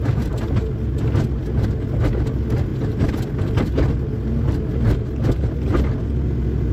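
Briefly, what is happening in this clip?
Excavator diesel engine running steadily, heard from inside the cab.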